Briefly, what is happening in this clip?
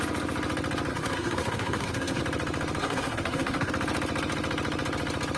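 Kubota single-cylinder diesel engine of a Quick G1000 two-wheel walking tractor running steadily as the tractor pulls a plough through the soil.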